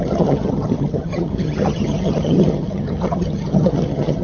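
Wind buffeting the microphone and small waves lapping against a bass boat's hull, under a steady low hum.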